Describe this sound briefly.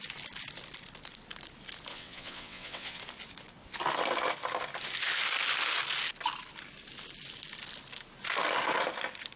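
Plastic wrapping crinkling and dry Cap'n Crunch cereal crunching as a sandwich is put together by hand.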